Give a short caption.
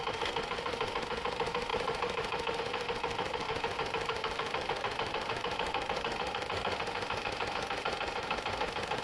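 Yanmar TC14 walking tractor's single-cylinder diesel engine running with a regular knocking beat as it works the soil forming a garden bed.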